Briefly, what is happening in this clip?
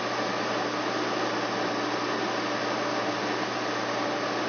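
Milling machine running steadily, a constant motor whir and hum with no change in level.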